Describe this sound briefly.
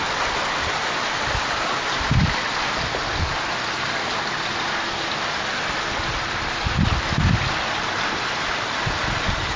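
Homemade backyard waterfall: a sheet of water pouring steadily from a stone ledge and splashing onto the rocks below.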